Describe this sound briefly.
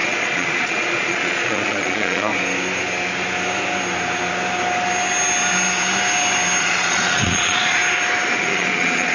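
Shark Apex upright vacuum running steadily with a high whine and a rubbing noise, typical of something caught in the brushroll.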